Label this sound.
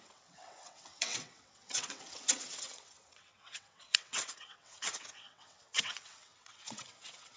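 wood stove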